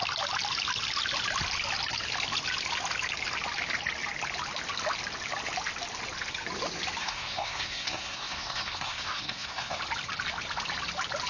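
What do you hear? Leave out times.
Water from a garden water feature trickling steadily, a little fainter in the later part.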